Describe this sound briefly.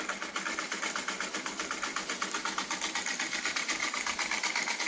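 Small single-acting rotary-valve model steam engine running fast, with a rapid, even beat.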